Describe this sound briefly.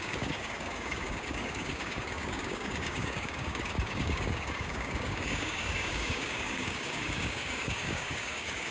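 Outdoor ambience from a moving bicycle: wind buffeting the microphone in uneven low gusts over steady rolling noise, with a few sharp clicks and the voices of people nearby.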